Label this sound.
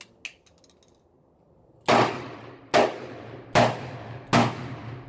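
revolver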